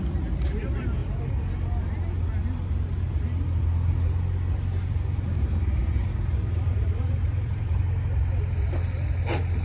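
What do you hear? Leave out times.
A vehicle engine running steadily at low revs, a deep hum that shifts slightly a few times.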